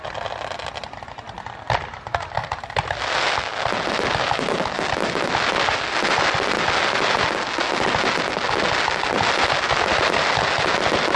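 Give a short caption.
Aerial fireworks.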